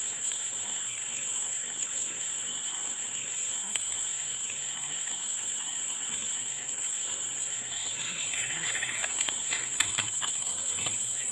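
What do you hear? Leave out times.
Steady, high-pitched chorus of insects droning without a break.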